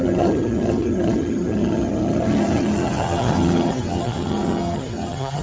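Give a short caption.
Two-stroke chainsaw bursting into loud running as it starts.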